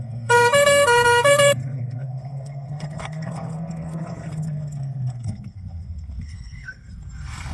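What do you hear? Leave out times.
An old jeep's engine running steadily while driving, heard from inside the cab.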